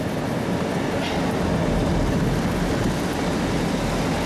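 Loud, steady rumble of a storm-chase vehicle driving: road and running noise with no clear engine note.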